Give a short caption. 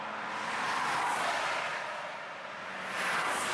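A string of cars driving past at speed one after another, each engine note swelling and fading as it passes.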